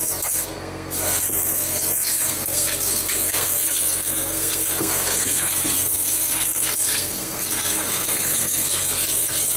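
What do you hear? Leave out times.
Compressed-air blow gun hissing in long blasts as a Stihl MS362 chainsaw is blown out.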